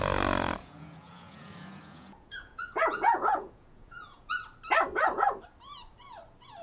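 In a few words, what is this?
animal calls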